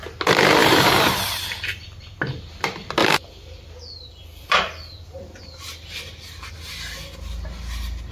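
Handheld power drill running for about a second and a half at the metal mounting on top of a turned wooden vessel, followed by a few sharp clicks and knocks, the loudest a little over two and a half seconds in, as the metal parts are handled.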